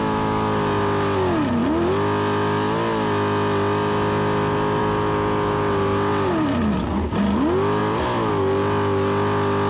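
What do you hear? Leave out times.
V8 jet sprint boat engine running hard at high revs. Revs hold nearly steady.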